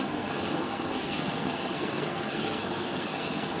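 A steady, even rushing noise with no distinct events, holding the same level throughout.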